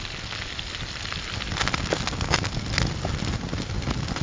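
Battered chicken nuggets deep-frying in a pan of hot oil over a wood campfire: a steady sizzle that gets louder about two seconds in, with many crackles and pops.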